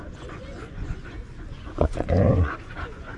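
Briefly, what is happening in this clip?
A husky panting right at the microphone she is wearing, steady quick breaths throughout.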